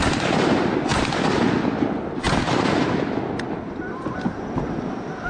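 Three shotgun shots, each with a short echo trailing off, the second about a second after the first and the third about a second and a half later.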